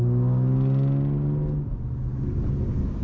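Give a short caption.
The straight-six engine of a manual 1999 BMW 328i (E36) pulling under acceleration, its pitch rising steadily.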